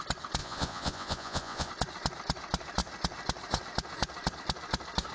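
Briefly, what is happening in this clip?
1929 Hercules-built Economy model XK single-cylinder stationary engine running with a steady, even exhaust beat, firing on every cycle as a throttle-governed engine does rather than hitting and missing.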